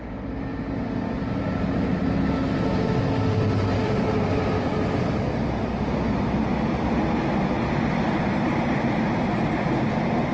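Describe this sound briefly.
Freight train passing on the far track.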